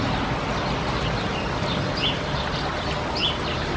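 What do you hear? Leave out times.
Outdoor ambience: a steady low rumble with scattered short, high chirps from small birds throughout.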